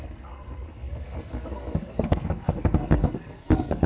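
Fireworks going off: a quick run of bangs and crackles from about two seconds in, the loudest near the end, over a steady low rumble.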